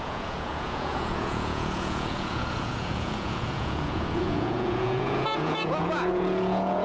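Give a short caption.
Cars accelerating past, engines revving.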